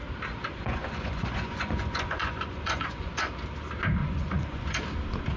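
Scattered light metal clicks and taps as a washer and nut are put onto a bolt by hand, with a duller knock about three and a half seconds in.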